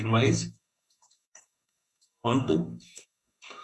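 A man speaking Hindi, then a pause with a few faint clicks of a pen stylus on a tablet as he writes, and a short burst of speech about halfway through.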